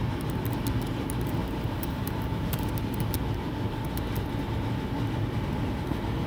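Computer keyboard being typed on: faint, irregular key clicks over a steady background hiss with a faint hum.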